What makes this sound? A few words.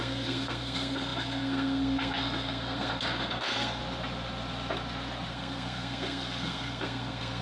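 excavator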